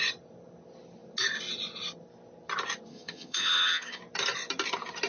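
A metal spoon and a metal cake server scraping and clinking on a ceramic serving plate as stuffed eggplants are lifted and set down, in about five short, irregular bursts.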